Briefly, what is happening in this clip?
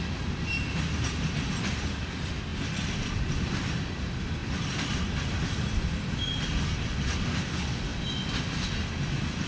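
Empty rock hopper cars of a freight train rolling past: a steady rumble of steel wheels on rail with clickety-clack over the rail joints.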